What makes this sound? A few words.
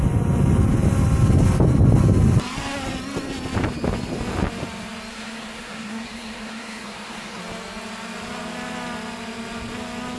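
quadcopter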